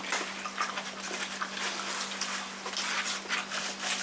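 People chewing and smacking their lips over burgers and fries: many small irregular mouth clicks, with a steady low hum underneath.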